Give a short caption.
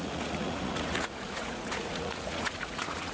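Water splashing irregularly as a hooked stingray thrashes in the shallows at the river's edge.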